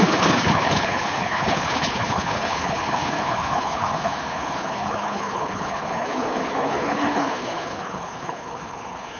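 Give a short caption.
Tram-trains of the T4 line running on the track.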